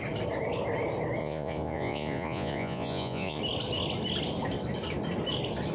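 Water bubbling and trickling over a sphere fountain, steady throughout. Over it come many short, high hummingbird chips, with a buzzy high chatter about two and a half seconds in.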